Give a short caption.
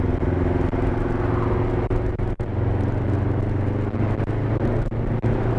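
Kawasaki ER-5 parallel-twin motorcycle engine running steadily while riding in traffic, with small shifts in pitch as the throttle changes.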